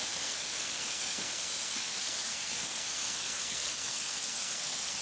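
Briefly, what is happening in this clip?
Four steam locomotives working hard at the head of the train, heard from a carriage window.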